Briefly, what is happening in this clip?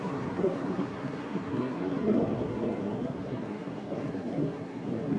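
Thunder rumbling in long rolls over a steady background hiss.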